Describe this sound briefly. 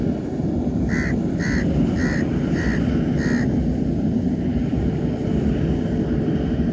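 Combine harvester engine running steadily as it cuts rice, a constant drone with a steady hum in it. A bird calls over it in short harsh calls.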